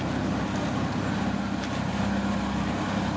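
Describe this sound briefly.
Steady drone of a running machine: a low hum that comes and goes over an even wash of noise.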